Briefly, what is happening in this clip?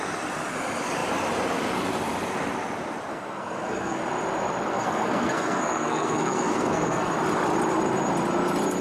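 Nippon Sharyo P865 light-rail cars rolling slowly along yard track, mixed with steady traffic noise.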